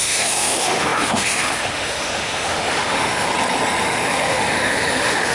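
Garden hose spray nozzle hissing as it sprays water onto ice cubes in a plastic tub. It starts abruptly, strongest in the first second and a half, then settles into a steady spray.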